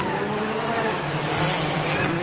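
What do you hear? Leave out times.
Autocross race car engines revving hard, their pitch climbing and dropping again and again through gear changes and corners, with more than one car running at once.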